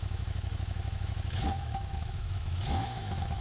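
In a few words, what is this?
motorcycle engine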